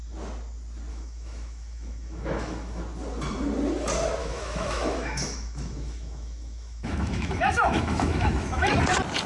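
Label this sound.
movers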